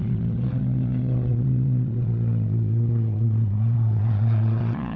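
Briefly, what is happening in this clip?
Single-engine Cessna's piston engine and propeller at full takeoff power: a loud, steady drone as it rolls and lifts off.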